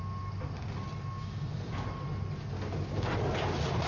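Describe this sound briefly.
Excavator engine running with a steady low hum while it demolishes a waterslide.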